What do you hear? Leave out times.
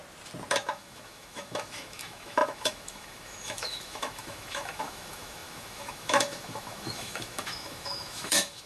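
A hand tool working at the servo snap ring of a Ford 5R55S automatic transmission: irregular metal-on-metal clicks and scrapes, with a few sharper, louder clicks along the way.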